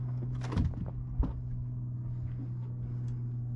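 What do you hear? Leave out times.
Steady low hum of a boat's motor running, with scattered knocks and thumps as a fish is handled in a landing net on the boat's deck.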